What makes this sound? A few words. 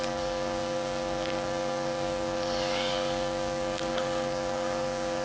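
mains hum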